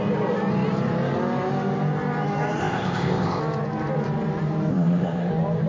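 A pack of autocross cars racing on a dirt track, several engines running at once, their pitches rising and falling over one another.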